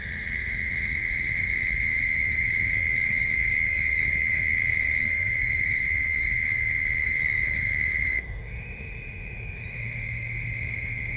Sound effects > Animals
Iphone recording of little croaking frogs at night in Hawaii. They make a wall of sound. Recorded by me with no filters, processing etc.